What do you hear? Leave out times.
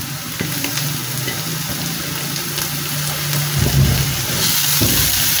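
Chopped carrots and capsicum sizzling in hot oil in a nonstick frying pan as they are sautéed and stirred with a silicone spatula, which knocks and scrapes against the pan now and then.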